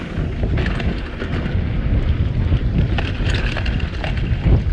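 Mountain bike riding over a dirt trail: wind rumbling on the microphone and tyres rolling, with frequent sharp clicks and rattles from the bike over bumps.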